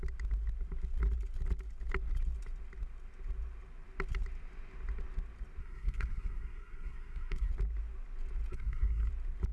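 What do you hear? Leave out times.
Mountain bike rolling fast down a rocky dirt trail, heard from a helmet mount: a heavy low rumble of wind buffeting and vibration on the microphone, with a near-constant clatter of the bike rattling over rocks and roots.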